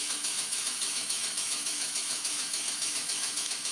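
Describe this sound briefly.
Steam engine of a scale model of Trevithick's London Steam Carriage running on compressed air: a steady hiss of exhaust with a fast, even beat.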